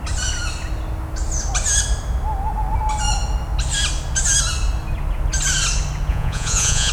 Schloßpark Berlin Buch, park ambience at night, young Tawny owls calling, a Nightingale in the background, and distant traffic noise. At 2:30 an adult is calling, and the kids are getting excited, jumping around in the trees. What to expect from city's nature?
(Sony PCM D50, DPA4060)
6 May 2019, 23:05